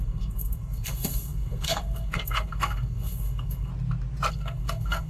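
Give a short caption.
Irregular small clicks, taps and rustles of hands handling wires, a plastic connector and metal parts while fitting a new brush to a generator's alternator.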